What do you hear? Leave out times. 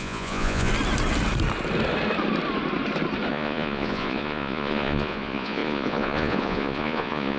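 Mountain bike rolling down a dirt trail: tyres crunching over dirt with scattered rattles and clicks from the bike.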